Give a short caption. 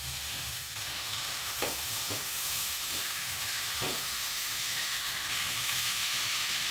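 Squid rings sizzling steadily as they fry in oil in a wok, stirred with a silicone spatula, with a few light clicks of the spatula against the pan.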